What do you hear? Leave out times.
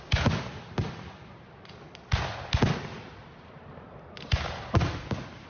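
Fireworks display.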